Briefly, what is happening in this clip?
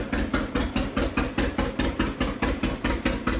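Two-cylinder John Deere tractor engine idling, its exhaust popping in a steady, even beat.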